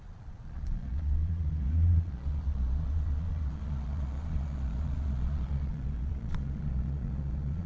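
Low rumble of a car driving, engine and road noise together, growing louder about half a second in and then holding steady.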